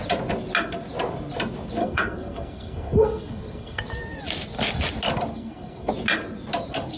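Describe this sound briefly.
Ratcheting wrench clicking in short, irregular strokes as it loosens the nut on a jeep's tie rod end.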